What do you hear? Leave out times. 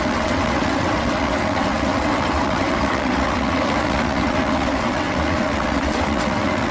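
Pot of instant noodles boiling on the stove.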